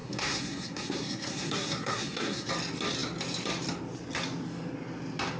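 A spoon stirring cooking chocolate syrup in a stainless steel saucepan, scraping and clinking irregularly against the pot's sides and bottom.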